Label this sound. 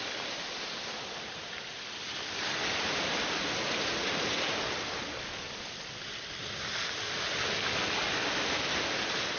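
aquarium water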